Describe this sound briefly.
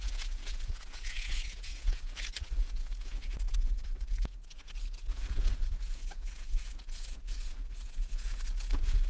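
Rubbing and scrubbing noises from a phone's parts being cleaned by hand.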